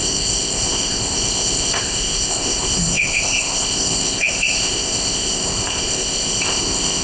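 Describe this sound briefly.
Steady chorus of crickets.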